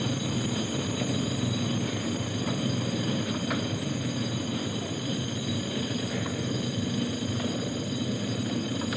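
Steady mechanical din of a tunnel excavation: pneumatic drills running against clay, with a few faint knocks.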